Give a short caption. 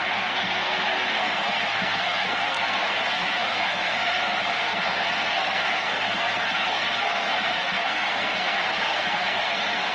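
Steady hiss of band noise from a Ranger 2995 DXCF CB base station receiving on channel 17, 27.165 MHz AM. A few faint, brief heterodyne whistles sound in the noise.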